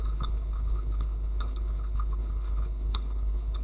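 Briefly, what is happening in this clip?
Computer keyboard keys clicking irregularly as code is typed.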